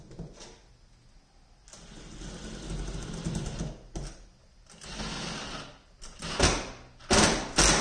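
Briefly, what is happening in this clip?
Handling noise: rubbing and scraping as a rubber coupling is worked onto a PVC dust-collection pipe.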